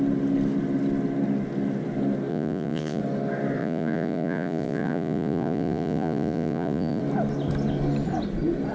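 A motorboat engine running at a steady pitch, with a few short chirps over it.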